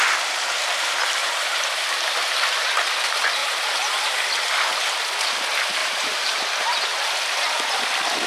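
Steady hiss of running water, with a few faint short ticks.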